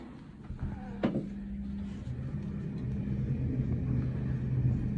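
Otis lift car travelling between floors: a click about a second in, then the drive's steady low hum, growing slightly louder as the car moves.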